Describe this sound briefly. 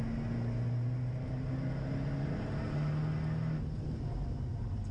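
Fiat 124 Abarth's 1.4-litre turbo four-cylinder heard from inside the cabin at full effort on a track lap, its pitch climbing through the revs and dropping back several times as the driver shifts and brakes. The engine note sits over road and wind noise.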